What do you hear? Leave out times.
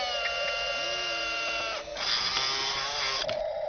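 Electric motors of a radio-controlled wheel loader whining in bursts as it drives and works its arm and bucket, the pitch rising and falling.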